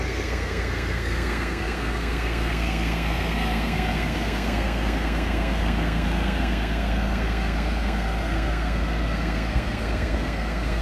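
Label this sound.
boat engine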